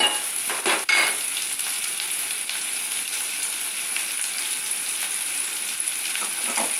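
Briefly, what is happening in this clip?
Field snails, onions and green chillies sizzling steadily in an aluminium kadai on a gas burner.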